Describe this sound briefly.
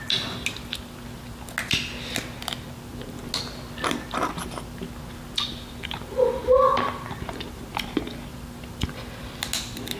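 Boiled crab legs being cracked and pulled apart by hand close to the microphone: irregular sharp snaps of shell, mixed with chewing of the crab meat.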